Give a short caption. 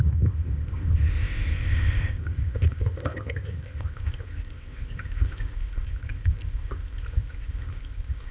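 Scuba diver breathing through a regulator underwater.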